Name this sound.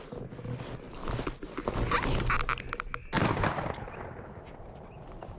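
shotgun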